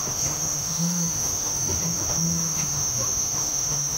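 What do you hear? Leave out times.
Chickens clucking over a steady, high-pitched insect drone.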